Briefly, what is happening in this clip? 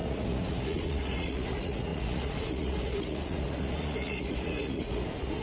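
Train cars rolling past with a steady clatter of wheels over rough track, at a spot the uploader calls really bad, and some faint wheel squeal.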